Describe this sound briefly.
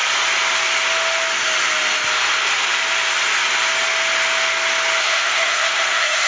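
Zedar C600 portable carpet and upholstery spot cleaner running, its suction motor giving a steady high whine over rushing air.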